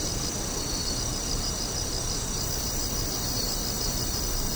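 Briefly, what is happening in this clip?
A few light clicks and taps of chopsticks on ceramic tableware.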